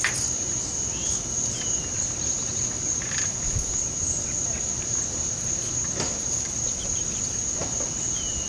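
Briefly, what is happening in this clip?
Evening insects calling: a continuous high-pitched, finely pulsing trill.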